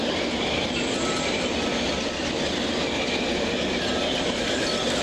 Granville, France - port du hérel/tempête
a lot of wind
boats and wires as heolian harp